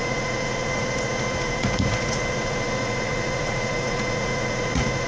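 A few sharp clicks at a computer: one right at the start, a quick pair about one and a half seconds in and a louder one about four and a half seconds in, over a steady electrical hum.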